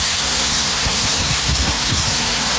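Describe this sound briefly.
Spray fountain nozzles misting water over a pool: a steady high hiss of spraying water.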